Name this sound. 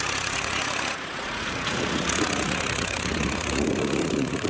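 tractor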